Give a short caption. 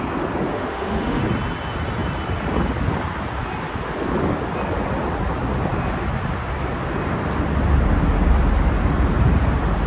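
Steady road traffic noise.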